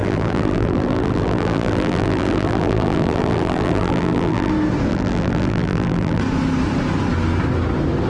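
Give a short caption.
Dirt late model race car's V8 engine heard from inside the cockpit at racing speed, its pitch rising and falling over and over as the throttle is opened and closed around the dirt oval.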